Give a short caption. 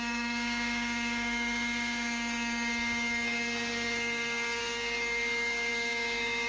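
Hirobo Falcon 555 model helicopter hovering, its OS Max 45 FSR two-stroke glow engine running steadily on methanol fuel with no nitro. Its buzzing note wavers slightly in pitch as the helicopter holds and turns low over the ground.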